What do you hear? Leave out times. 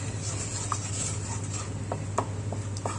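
A flat spatula stirring and scraping spices through melted butter in a nonstick pan, with a light sizzle and scattered sharp taps of the spatula against the pan. A steady low hum runs underneath.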